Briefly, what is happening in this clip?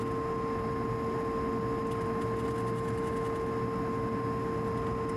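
Airbus A220-300's Pratt & Whitney PW1500G turbofan engines heard from inside the cabin, running steadily at low thrust while the jet taxis before takeoff: a constant two-note whine over a steady rumble.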